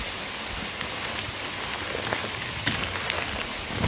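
Steady rain falling on forest leaves, with scattered drips and a few light clicks.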